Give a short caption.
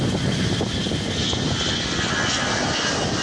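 Airbus A318 airliner's jet engines at takeoff power through the takeoff roll and climb-out: a loud, steady rush of engine noise.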